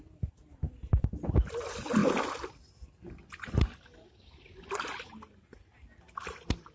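A person wading through shallow pond water, legs sloshing and splashing in several separate bursts, with a few sharp knocks in the first half.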